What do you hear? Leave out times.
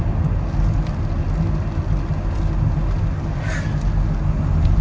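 A car being driven: a steady low rumble of engine and tyre noise on the road. A few sharp ticks come through now and then.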